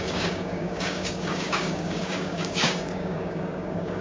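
A few soft crinkles and knocks of a cling-film-wrapped half melon being picked up and handled, the clearest about three seconds in, over a faint steady hum.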